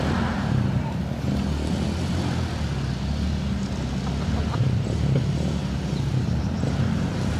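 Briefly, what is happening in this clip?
Dirt bike engine running, its pitch rising and falling as the throttle comes on and off.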